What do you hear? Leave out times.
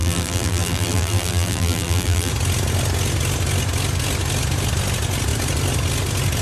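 Corvair air-cooled flat-six aircraft conversion engine in a Zenith 601 starting for its first run: the starter cranks briefly.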